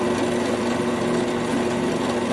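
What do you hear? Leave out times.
Drill press running, its twist drill boring tap-drill holes for 8-32 screws into metal bar stock, with a steady running noise and a low hum.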